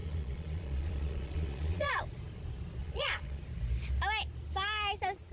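Steady low road rumble inside a moving car's cabin, with a child's high-pitched wordless squeals breaking in five times from about one and a half seconds in, the first two sliding down in pitch and the last one held.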